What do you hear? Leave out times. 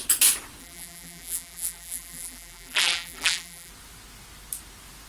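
Several sharp knocks.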